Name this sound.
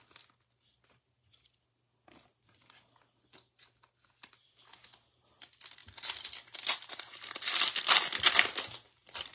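card pack wrapper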